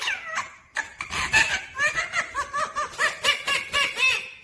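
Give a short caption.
Rose-ringed parakeet (Indian ringneck) chattering in a run of quick calls that swoop up and down in pitch.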